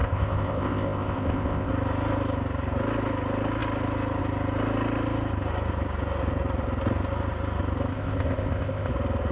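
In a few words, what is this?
motorcycle engine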